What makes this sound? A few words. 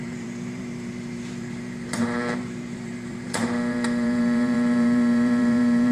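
TIG welder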